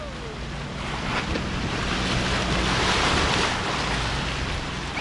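Bow wave rushing and splashing along the hull of a sailboat under way, with wind buffeting the microphone. A low steady drone underneath from the boat's engine, which is motoring the dismasted boat.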